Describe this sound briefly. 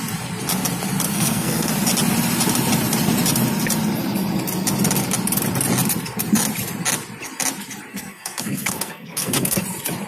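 A vehicle's engine running under load as it drives along a rough, rutted dirt track.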